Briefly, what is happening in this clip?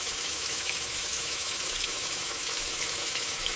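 Food deep-frying in a pan of hot cooking oil.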